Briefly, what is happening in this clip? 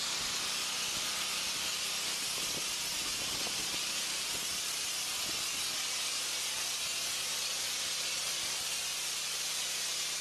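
High-pressure water jet from a Suttner ST168 foam-and-rinse spray gun and lance hissing steadily as it rinses foam off the corrugated steel side of a shipping container, with a faint steady low hum underneath.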